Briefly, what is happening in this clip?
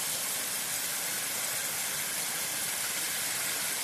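Horizontal band sawmill running, its blade cutting lengthwise through a log of red incense wood with a steady, high rushing noise.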